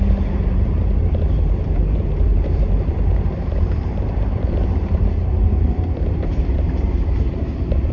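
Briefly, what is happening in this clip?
Bus engine running and low road rumble inside a moving bus.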